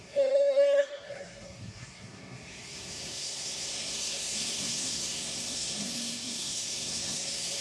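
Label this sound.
steam locomotive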